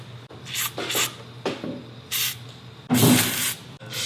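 Aerosol lubricant can hissing in about five or six short bursts, the longest about three seconds in, as lube is sprayed onto go-kart suspension pivots and shock mounts to quiet their squeaking.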